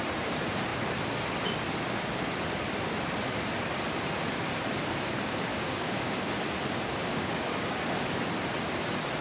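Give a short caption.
River in full flood: a steady, loud rush of turbulent muddy floodwater.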